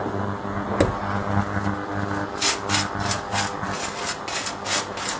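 A table knife scraping butter across English muffin halves in a run of short, quick strokes, thickest in the second half, with one sharp click about a second in.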